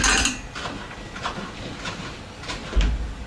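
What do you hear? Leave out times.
Small clicks and knocks of a soldering iron being lifted from its stand and worked at a table.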